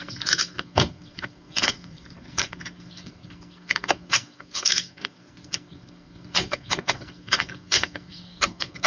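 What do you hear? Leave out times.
Sharp metallic clicks and clinks in irregular runs, from hand tools and bolts being worked while the cover is fitted and bolted onto a John Deere hydraulic pump housing.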